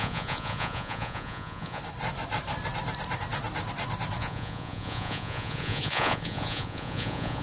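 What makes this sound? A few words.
blending stump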